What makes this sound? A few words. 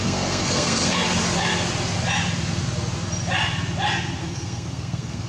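monkey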